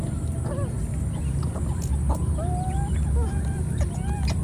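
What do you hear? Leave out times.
Baby macaque crying.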